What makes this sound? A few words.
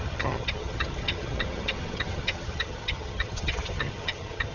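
turn signal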